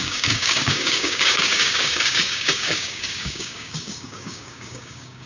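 Whitetail deer running off through dry fallen leaves: a fast run of crunching, rustling footfalls that follows a sharp crack at the very start and fades away over about four seconds.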